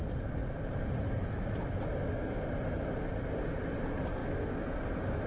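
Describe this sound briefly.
Loud, steady wind rush over the microphone of a motorcycle moving at road speed, with a faint engine hum underneath.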